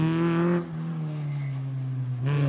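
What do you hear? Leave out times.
Renault Clio rally car engine revving hard, its pitch climbing and dropping several times through quick gear changes.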